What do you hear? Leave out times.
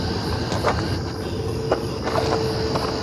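Crickets chirping steadily in a continuous high trill.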